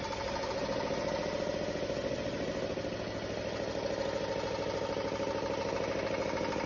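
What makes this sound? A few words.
diesel engine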